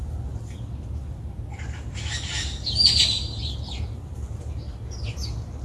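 Blue jay giving one loud, harsh call about two seconds in, then a few fainter short calls near the end, over a steady low background hum.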